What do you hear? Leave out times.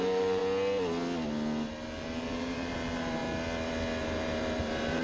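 Yamaha R1 superbike's crossplane inline-four engine under hard acceleration at race pace, heard from onboard.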